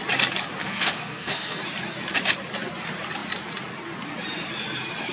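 Steady outdoor background hiss with a high, even drone, broken by a few short sharp clicks or snaps about half a second in and again around two and a half seconds in.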